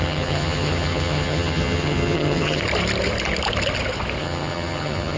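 Low, steady rumble of flowing river water and wind on the microphone. About two and a half seconds in comes a brief burst of splashing as a small trout is handled at the water's surface.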